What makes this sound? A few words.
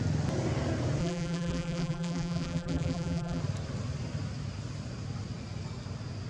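engine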